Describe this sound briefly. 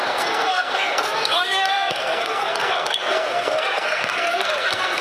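Gym game sound at a basketball game: a crowd chattering, a basketball bouncing on the hardwood, and a few brief high squeaks of sneakers on the court.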